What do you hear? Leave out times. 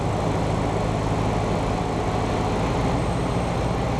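Cessna 150's four-cylinder Continental O-200 engine and propeller droning steadily in flight, heard from inside the cockpit. The pitch shifts slightly a few times.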